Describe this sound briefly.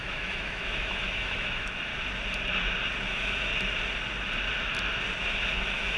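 Motorcycle being ridden, its engine running under a steady rush of wind over the helmet camera's microphone.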